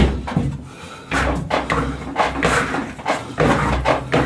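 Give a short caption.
Sweet rosca bread dough being mixed and worked by hand on a work surface: irregular slaps and knocks.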